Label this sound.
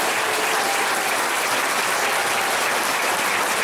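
audience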